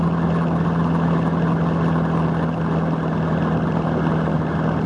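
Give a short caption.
Motorcycle engine running at a steady cruising pitch, heard from on the bike, with a steady rush of wind and road noise.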